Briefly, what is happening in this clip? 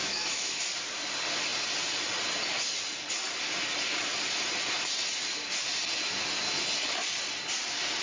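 CNC fibre laser pipe cutting machine at work on stainless steel pipe: a steady hiss, typical of the cutting head's assist gas, with a few scattered clicks and knocks from the machine's moving parts.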